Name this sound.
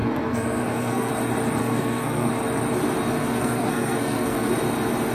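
metal lathe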